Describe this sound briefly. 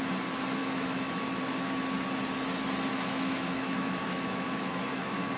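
Steady mechanical hum of a rotating tel kadayıf griddle machine running, a constant low drone with a faint higher whine over it.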